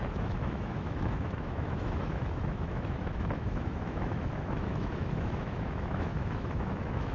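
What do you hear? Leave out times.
Steady low rumble of wind buffeting the microphone, mixed with road and tyre noise from a car driving along a multi-lane road.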